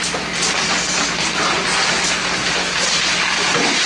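A small group applauding, a dense patter of hand claps, with one sharp click near the end.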